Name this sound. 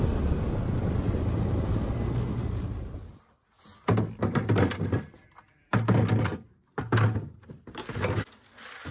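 plastic bucket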